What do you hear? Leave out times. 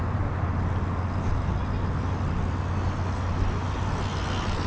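Street traffic: a vehicle engine's steady low hum.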